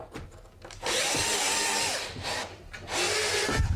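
Bosch cordless drill run in two short spins, about a second in and again near three seconds, its twist bit turning through holes in a plywood end cap to mark the wood behind them. Each spin has a motor whine that rises and falls, and a knock comes as the second spin ends.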